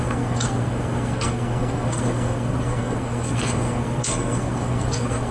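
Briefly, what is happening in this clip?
Wet chewing and lip smacks of someone eating fried chicken wing meat off the bone: a scattering of short, sharp smacks.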